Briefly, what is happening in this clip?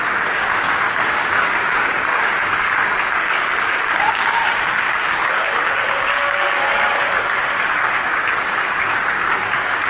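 Large audience applauding.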